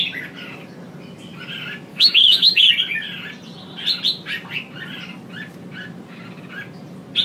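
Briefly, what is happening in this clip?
Female red-whiskered bulbul calling.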